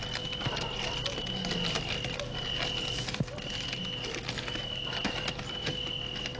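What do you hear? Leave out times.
Crickets chirping in a steady, slightly pulsing high trill.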